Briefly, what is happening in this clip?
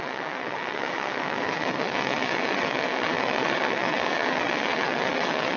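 Electric express train passing through the platform at speed.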